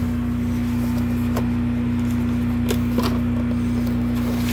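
Steady low electrical-sounding hum in the room, with a few faint clicks of plastic VHS cassettes and cases being handled.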